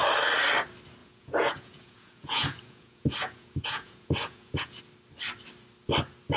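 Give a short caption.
Felt-tip marker drawing on paper.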